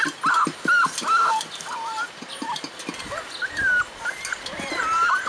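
Puppies whimpering: a run of short, high whines that bend up and down, one every half second or so, with small clicks from eating at a metal feeding bowl.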